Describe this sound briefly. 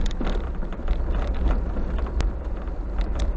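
Vehicle driving on a rough dirt track, heard from a dash camera in the cab: a heavy low rumble with frequent knocks and rattles from the bumpy surface.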